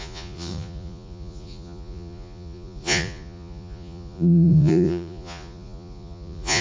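A woman making isolated consonant sounds close to a handheld microphone: a short voiceless "t" puff about two and a half seconds in, then a voiced "d" whose buzz of vocal-fold vibration is held for about half a second before the release, and another "t" near the end. A few light clicks of the microphone being handled come first.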